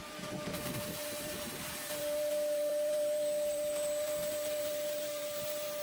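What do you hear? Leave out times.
Blue Elephant 1928 nesting CNC router running.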